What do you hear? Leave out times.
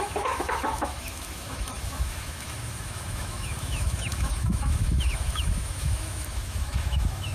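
Domestic ducklings peeping now and then in short high chirps, over a steady high hiss.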